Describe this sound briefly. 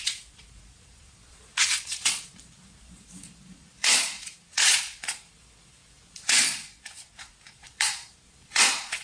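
Small clear plastic craft containers clicking and snapping as they are handled and opened.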